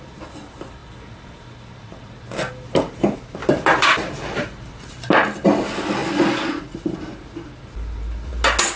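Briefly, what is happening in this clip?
Marking out on a workbench: a steel ruler and metal square set down and shifted with light metallic clinks, a wooden block knocked and moved on the bench top, and a pencil scratching along the ruler.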